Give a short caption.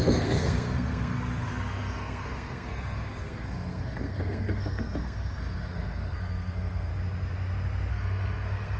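Road traffic: vehicles, including a pickup truck, passing on a street.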